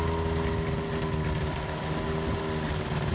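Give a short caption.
Ultralight aircraft engine running steadily with its propeller turning during a ground run-up.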